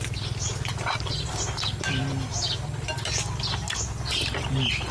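Spoons clinking and scraping on ceramic plates and bowls, with chewing, as several people eat a meal. These are scattered, irregular small clicks, a sharper one about a second in.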